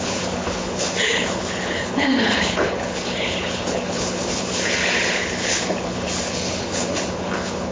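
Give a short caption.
A few short exhales and grunts of effort from a woman doing kneeling squat get-ups.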